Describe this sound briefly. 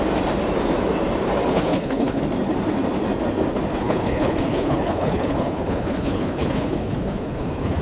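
Freight train cars rolling past: a steady rumble of steel wheels on the rails with repeated clacks over the track.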